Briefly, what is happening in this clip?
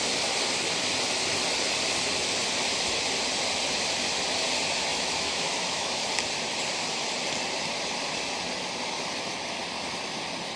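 OO gauge model freight train, a rake of PVC cement tank wagons behind a Class 27 diesel, rolling along the track: a steady rushing rumble of small wheels on rail.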